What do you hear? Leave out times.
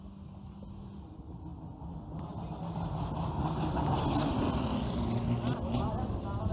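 A turbocharged diesel longtail racing boat running flat out past at high speed.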